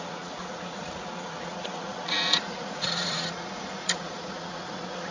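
Texas Instruments Portable Professional Computer restarting after a control-alt-delete. The machine hums steadily, gives a short buzzy beep about two seconds in, then a second short buzz, and a sharp click about three and a half seconds in.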